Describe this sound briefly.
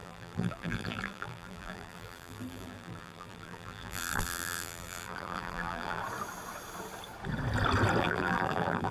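Scuba diver breathing through a regulator underwater.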